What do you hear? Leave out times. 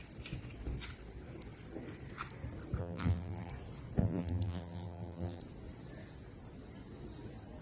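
Crickets chirping in a steady high-pitched drone.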